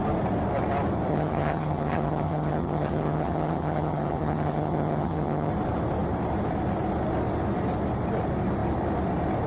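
Piston engine and propeller of a light single-engine airplane running steadily, a loud, unchanging drone heard inside the cockpit.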